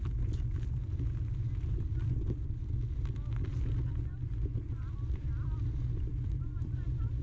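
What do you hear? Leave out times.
Steady low rumble of wind on the microphone and riding noise from a bike rolling along a dirt singletrack.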